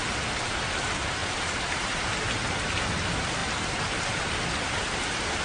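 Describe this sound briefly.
Heavy rain falling steadily.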